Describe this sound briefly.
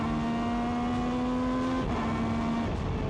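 Ferrari 333 SP's V12 racing engine at full throttle, heard onboard.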